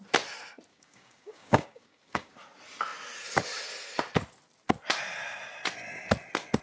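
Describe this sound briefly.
About fifteen sharp, irregular clicks and taps, with soft, breathy stifled laughter between them.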